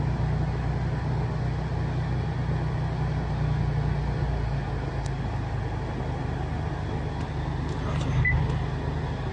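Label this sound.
car engine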